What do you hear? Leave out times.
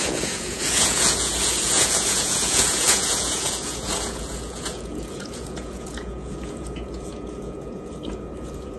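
Mouthfuls of raw tapioca starch being chewed and crunched.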